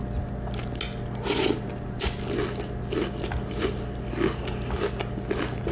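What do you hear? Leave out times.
Close-up chewing and crunching of Peeps marshmallow-flavored cereal, with scattered crisp crunches from mouthful after mouthful. A steady low hum runs underneath.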